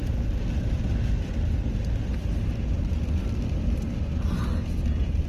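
Steady low road rumble heard inside a moving car's cabin, its tyres running on wet pavement.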